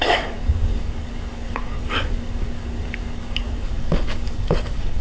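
A husky's paw tapping on a gift box lid, several light taps spread out, the last three about half a second apart, with a breath or sniff near the start.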